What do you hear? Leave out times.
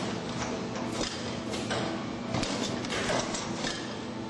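Rotary packaging machine running.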